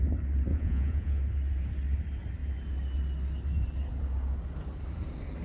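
Steady low rumble of wind buffeting the microphone, rising and falling in strength.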